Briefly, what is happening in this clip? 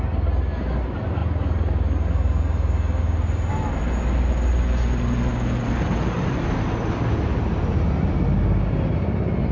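Engines of military parade machinery passing: a steady, loud low drone that swells and fades.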